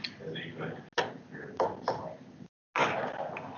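A few faint, sharp clicks spaced about a second apart, the loudest about three seconds in, with a faint low voice murmuring between them.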